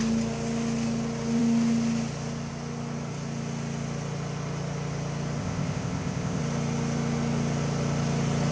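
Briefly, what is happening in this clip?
Leaf vacuum engine running steadily at high speed.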